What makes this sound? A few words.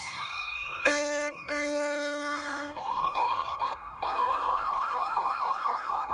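siren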